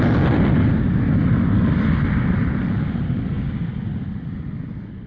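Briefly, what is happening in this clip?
Jet aircraft roar: a deep rumble with a high turbine whine.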